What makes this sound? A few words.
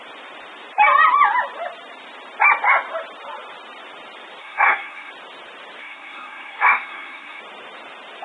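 dog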